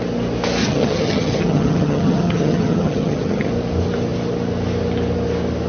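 A steady low hum in a small room, with a few faint rustles and small clicks as a slice of bread is pulled apart and handled.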